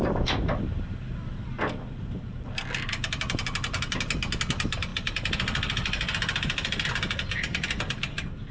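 A boat's outboard motor running steadily at low speed. For several seconds in the middle there is a rapid, even ticking, with a couple of short knocks near the start.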